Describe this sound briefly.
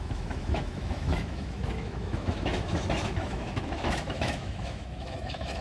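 Tram rolling past close by, its wheels clattering over rail joints and the points of a junction in a run of sharp clicks and knocks over a low rumble.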